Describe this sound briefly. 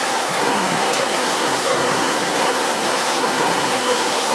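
Sebo Airbelt C3 cylinder vacuum cleaner running with its electric powerhead on carpet.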